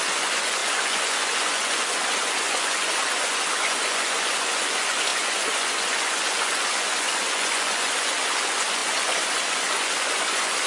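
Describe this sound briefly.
Steady, unchanging sound of a running stream: a nature-sound recording laid over the pictures.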